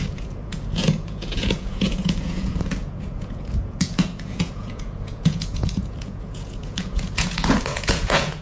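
Snap-off utility knife slitting plastic stretch wrap on a box, with irregular scratching and crackling of the film. Near the end come a few longer ripping rasps as the wrap is pulled open by hand.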